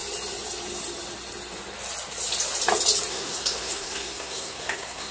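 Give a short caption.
Oil sizzling steadily in a kadhai as cabbage-batter Manchurian balls deep-fry, with a few sharp pops scattered through.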